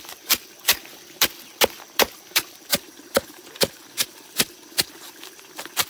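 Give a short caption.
Chopping with a blade.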